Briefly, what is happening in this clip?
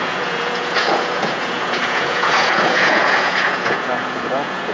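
Volvo EC700B LC crawler excavator's diesel engine running steadily under load as it works.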